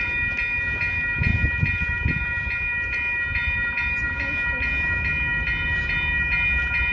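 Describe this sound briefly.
Level-crossing warning bell ringing steadily. A Canadian Pacific diesel freight locomotive approaches.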